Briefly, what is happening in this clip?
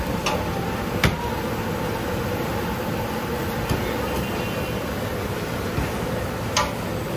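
Sharp, irregular metallic knocks and taps, about seven in all, from dough, hands and a knife working on a stainless steel worktable, over a steady background hiss of the stall.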